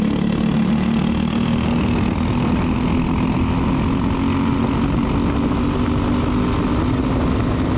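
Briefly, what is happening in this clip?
Racing kart engine, a Briggs & Stratton LO206 four-stroke, running hard on track.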